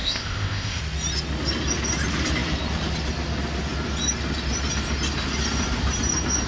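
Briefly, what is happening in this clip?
John Deere 550K crawler dozer's diesel engine running steadily while it pushes dirt, with scattered short metallic squeaks from its steel tracks.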